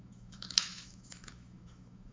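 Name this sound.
screen protector backing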